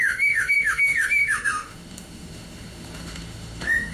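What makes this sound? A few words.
bird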